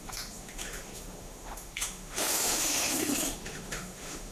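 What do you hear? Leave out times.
Wet eating sounds: fingers squelching through rice and smoked-pork gravy in a steel bowl, with mouth and chewing noises. Scattered small clicks and a few short louder wet bursts.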